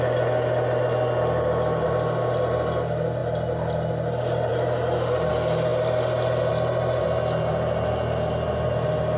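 1/14-scale RC Scania R730 truck running as it drives and reverses: a steady low mechanical hum with a faint high ticking about twice a second.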